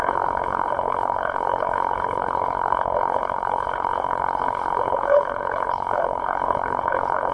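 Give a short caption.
Multirotor drone helicopter sitting on the ground with its motors running, giving a loud, steady high whine that does not change pitch.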